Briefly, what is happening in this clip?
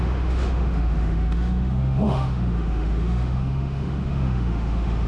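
Bus engine running hard under load as the bus works through deep mud and rocks, its pitch rising and falling with the throttle.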